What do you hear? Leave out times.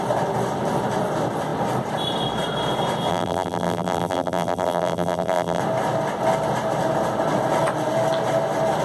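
Steady mechanical drone, like a motor running.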